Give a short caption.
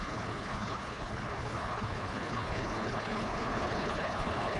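Diesel truck engines maneuvering in a freight yard.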